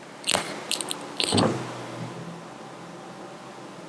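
A sharp click, then a few softer clicks and a brief soft scrape, faint: plastic miniature-game pieces handled on the play mat.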